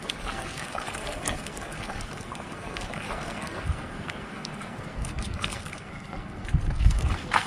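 Shallow seawater sloshing and splashing around the legs of people wading through it, with a steady wash of small waves. The splashing grows louder and heavier from about seven seconds in.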